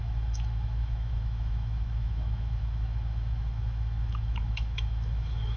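Steady low background rumble with a faint hiss, and a few faint short clicks about half a second in and again near the end.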